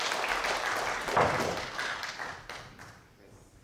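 Audience clapping, dense and loud at first, thinning out and dying away about three seconds in.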